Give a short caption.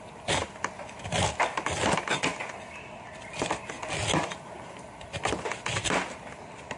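Knife cutting food on a chopping board.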